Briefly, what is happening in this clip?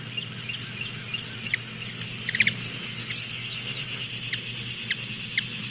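Insect chorus with a constant high trill, overlaid by many short, sharp chirps scattered throughout.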